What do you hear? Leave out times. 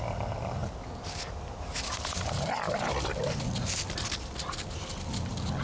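Several dogs play-fighting roughly to settle who dominates whom, growling.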